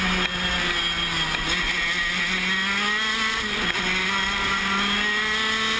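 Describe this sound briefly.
KZ125 shifter kart's 125 cc two-stroke single-cylinder engine at racing speed, recorded onboard. Its pitch climbs and falls again and again through the corners and straights, with a few abrupt breaks in the pitch.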